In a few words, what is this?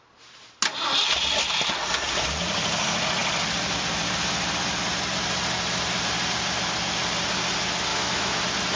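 truck engine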